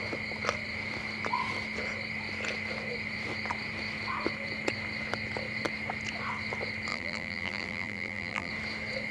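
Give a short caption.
Crickets chirping loudly and steadily in a constant night chorus, with a faint low hum underneath. Scattered soft clicks and crunches come from eating close to the microphone.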